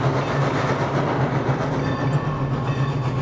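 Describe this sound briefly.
Everett Railroad's 2-6-0 steam locomotive No. 11 running past with its train, with a loud rumble of the engine and wheels on the rails.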